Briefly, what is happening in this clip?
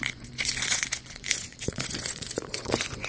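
Intermittent rustling and crinkling.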